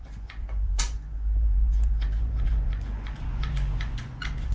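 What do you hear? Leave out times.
Scattered light metallic clicks and clacks from an old bicycle side-pull caliper brake being worked by its lever, as the freshly repaired brake is tested and now works, over a low steady hum.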